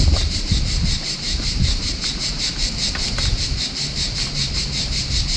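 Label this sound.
cicada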